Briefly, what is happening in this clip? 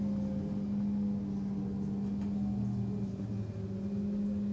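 Dnipro-T203 trolleybus running, heard from inside the passenger cabin: a loud steady electrical hum over low road rumble.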